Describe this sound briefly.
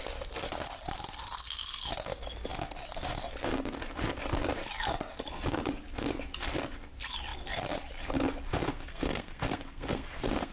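Thin discs of ice being bitten and chewed close to a lapel microphone.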